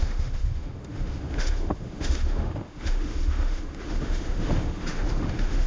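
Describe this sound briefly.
Knolly full-suspension mountain bike descending a dirt forest trail at speed, heard from a mounted action camera: heavy wind buffeting on the microphone, tyre noise on dirt, and frequent sharp clacks and rattles from the bike over bumps.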